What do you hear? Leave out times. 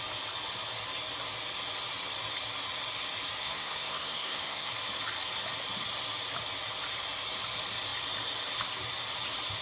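Bathroom sink faucet running, water splashing over hands and into the basin as soap lather is rinsed off.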